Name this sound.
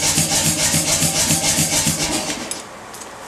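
power hammer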